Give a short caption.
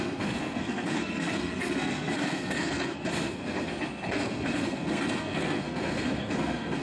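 Freight train's hopper cars rolling past on steel rails: a steady, continuous rumble, dense with clicks as wheels cross rail joints.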